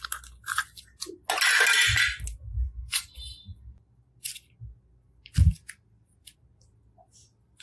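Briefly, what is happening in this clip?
Slime being squeezed, stretched and pressed by hand into a clear plastic cube cup: irregular squishing bursts, several of them long, with many short sharp clicks between.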